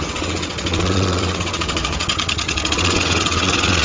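Honda CBX 250 Twister's air-cooled single-cylinder engine idling steadily, with a fast tec-tec-tec ticking over it that sounds like valve tap; the owner says this noise only looks like valve tapping and is not the valves.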